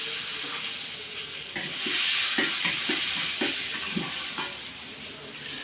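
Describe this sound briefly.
Water sloshing and hissing in a large steel pan over a wood fire as a hand swishes through it.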